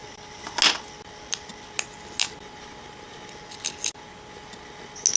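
Miniature replica kitchen pieces being handled and set down on a miniature kitchen counter: a run of about ten sharp little clicks and taps, the loudest about half a second in.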